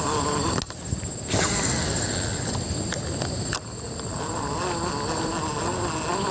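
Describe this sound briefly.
A small flying insect buzzing close by.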